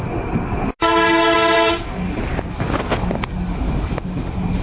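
Vehicle horn sounding once for about a second, over the rumbling engine of a minibus on a rough dirt road, with scattered knocks and rattles. The sound cuts out for an instant just before the horn.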